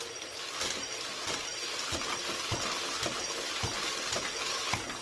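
Crank-driven test leg on a 3D-printed cycloidal gearbox and brushless motor, running in reverse: the foot thumps on a carpeted floor a little under twice a second, over the steady whir of the motor and gearbox. The thumps grow stronger after about two seconds.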